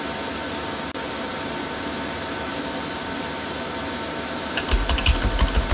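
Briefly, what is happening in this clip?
Computer keyboard keys tapped in short bursts of rapid clicks.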